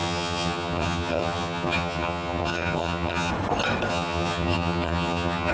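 A spoon scraping and tapping inside a stainless steel saucepan: a string of light, irregular clinks and scrapes as a fried onion and dal mixture is emptied out into a glass bowl of batter.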